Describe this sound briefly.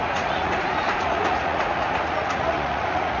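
Stadium football crowd.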